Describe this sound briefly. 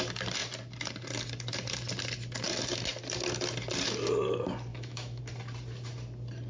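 A cardboard trading-card box and its plastic wrap being cut and torn open by hand: scattered light clicks and taps.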